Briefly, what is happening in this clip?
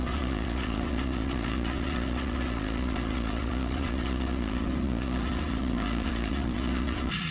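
Polaris Sportsman 850 ATV's twin-cylinder engine running steadily under way.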